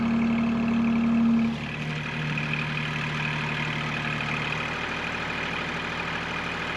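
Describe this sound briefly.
Kubota L2502 tractor's three-cylinder diesel running under load as the front loader raises the bucket to pull a stuck T-post on a chain.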